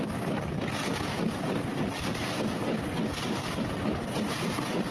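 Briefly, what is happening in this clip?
Steam train running along the line, its noise mixed with heavy wind buffeting a microphone held out of a carriage window.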